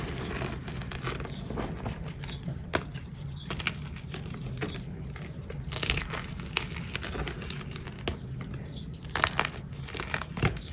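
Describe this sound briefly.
Hands crushing handmade reformed powder shapes into loose powder and squeezing the broken chunks in cupped palms: soft crunching and crackling with many sharp little cracks. The shapes are a little crunchy, being made from a different batch of powder.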